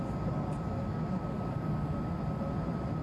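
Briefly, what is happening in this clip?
Steady cabin noise inside a Bombardier CS100 airliner on approach with its flaps extended: the rumble of its Pratt & Whitney PW1500G geared turbofans and rushing air, with a thin steady high tone over it.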